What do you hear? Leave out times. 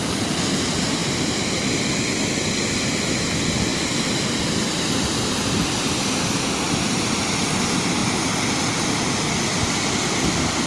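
Water pouring over the crest of an overflowing check dam weir and churning in the pool below: a steady, even rushing sound.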